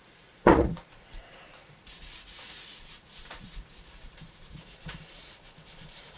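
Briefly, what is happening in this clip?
A cloth rubbing tung oil over a wooden cabinet, a faint steady scrubbing with small clicks as the piece is handled.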